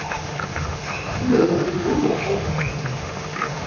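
Thick fenugreek and tamarind curry bubbling hard in a kadai: faint, frequent little pops of bursting bubbles.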